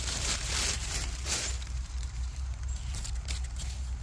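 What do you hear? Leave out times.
Dry pine needles and leaf litter rustling and crackling under hands picking mushrooms from the forest floor.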